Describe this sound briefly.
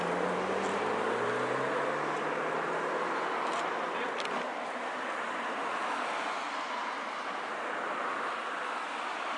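A car engine running.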